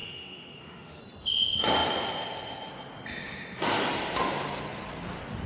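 Badminton rally sounds on an indoor court: high squeaks from shoes on the court floor, and two sharp racket-on-shuttlecock hits about two seconds apart, each echoing through the hall.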